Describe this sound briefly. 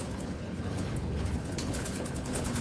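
Cabin of a Scania K94UB city bus under way: its rear-mounted diesel engine and road noise running steadily as a deep rumble.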